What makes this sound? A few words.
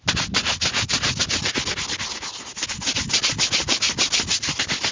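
shoe brush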